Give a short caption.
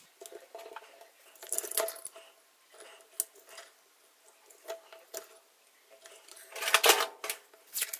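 Workbench handling sounds: a power-supply circuit board and tools being picked up, set down and cleaned, with small clatters, scrapes and rustles, over a faint steady hum.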